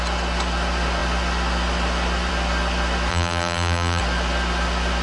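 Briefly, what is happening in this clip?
A machine-tool spindle and its drive motor running steadily with an even hum.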